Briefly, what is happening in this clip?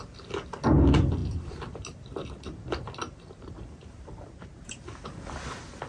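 Close-miked chewing of a soft steamed chicken momo dipped in chili oil: wet mouth clicks and smacks throughout.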